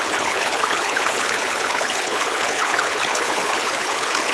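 Shallow creek flowing steadily over a pebble bed: a steady rush of water with little low rumble.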